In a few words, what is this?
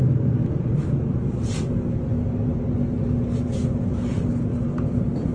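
water pouring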